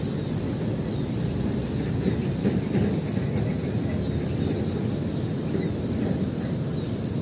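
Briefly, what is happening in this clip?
Steady outdoor ambience at a riverbank: a low background noise with a faint high insect drone and a few short, faint chirps.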